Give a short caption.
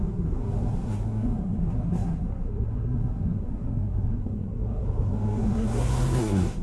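BMW M4's tuned twin-turbo straight-six with an Armytrix exhaust, driven hard through the gears. Its note climbs and drops back with each shift, with several short, sharp rushes of noise between shifts.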